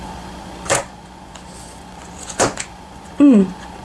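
Small scissors snipping the plastic seal of a toy blind basket: a sharp snip about a second in and another cluster of small snips and clicks around two and a half seconds. Near the end a short voice sound falls in pitch and is the loudest thing.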